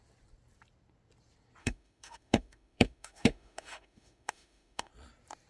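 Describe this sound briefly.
Food being worked by hand in a metal bowl.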